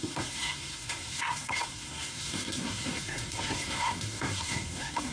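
Spatula stirring and scraping beef pieces around a non-stick frying pan, the oil sizzling under them as the beef is dry-fried. A couple of louder scrapes come about one and a half seconds in.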